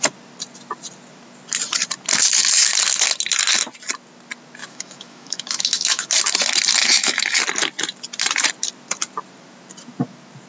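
Foil trading-card pack being torn open and crinkled in two loud bouts, with light clicks of the cards being handled between and after them.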